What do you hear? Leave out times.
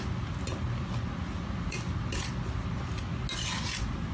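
Metal spoon stirring a moist minced-meat and chopped-greens dumpling filling in a stainless steel bowl, knocking and scraping the bowl's side in irregular sharp clinks over a steady low hum.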